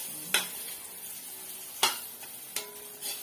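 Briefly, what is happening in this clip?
Potato and banana chunks frying in oil in a metal wok, with a steady sizzle. A metal spatula stirs them, making sharp scrapes and taps against the wok at irregular moments.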